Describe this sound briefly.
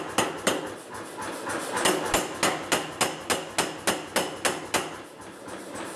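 Power hammer striking a red-hot steel bar in a tong-forging jig.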